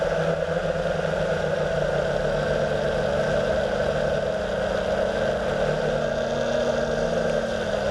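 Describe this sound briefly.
Blade 350 QX quadcopter's four brushless electric motors and propellers buzzing steadily, heard up close from on board.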